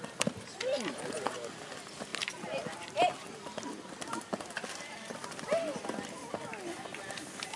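Indistinct people's voices, loudest at a few moments, over the hoofbeats of a pony cantering on a sand arena.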